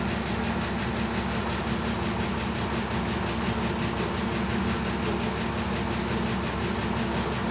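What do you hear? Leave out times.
Heavy diesel engine of a crane running steadily at a constant speed.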